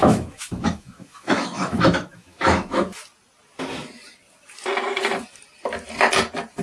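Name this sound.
cordless drill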